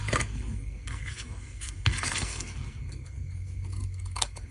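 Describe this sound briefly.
Scissors snipping through a kraft-paper envelope with a paper doily glued on, a handful of quiet cuts with some paper rustling between them.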